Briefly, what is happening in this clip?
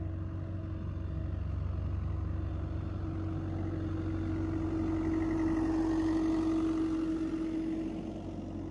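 Diesel engine of a Bobcat 337 mini excavator running steadily with a constant hum.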